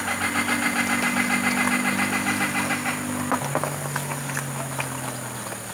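A motor engine running steadily in the background with a fast, even pulsing; about three and a half seconds in, its pitch drops and the pulsing stops. A sharp click comes at the very start and another at that change.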